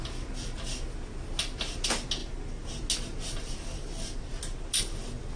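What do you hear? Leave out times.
A cloth rag rubbing and rustling against a bicycle's rear derailleur and chain, with scattered light clicks of the metal parts.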